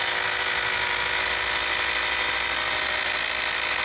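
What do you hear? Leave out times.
Makita 12V brushless rotary hammer drilling into stony concrete.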